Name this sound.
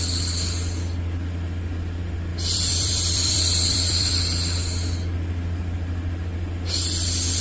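shushing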